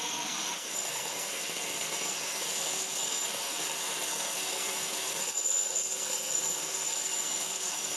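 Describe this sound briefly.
Metal lathe turning the steel shank of a pipe wrench's movable jaw, the cutting tool shaving the bar with a steady high hiss and whine.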